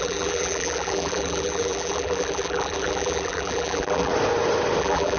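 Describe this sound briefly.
A large band sawmill running steadily with a constant hum, its band blade cutting through a very large log, with a few abrupt changes in the sound where the footage is cut.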